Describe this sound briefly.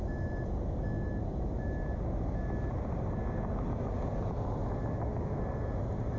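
Steady rumble of a car driving, road and engine noise picked up by a dash-mounted camera, with a faint high tone pulsing evenly and a couple of faint ticks.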